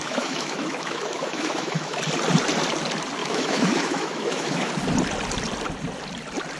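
River water rushing and splashing around a landing net holding a king salmon, with a sharper splash about two and a half seconds in.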